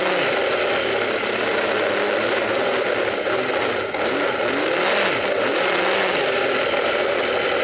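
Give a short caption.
Snowmobile engine running under way, its pitch rising and falling again and again as the throttle opens and closes, over a steady high whine and scattered clattering, heard up close from a camera mounted on the sled's nose.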